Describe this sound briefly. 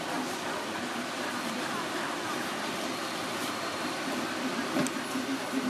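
Chinese cleaver chopping a guava into slices on a wooden cutting board.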